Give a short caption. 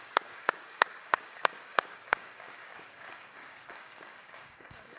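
Congregation applauding.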